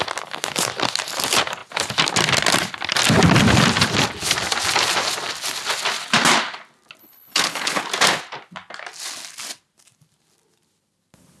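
Tissue paper crinkling and rustling as a garment is unwrapped from it by hand, in dense crackly spells with pauses, stopping about ten seconds in.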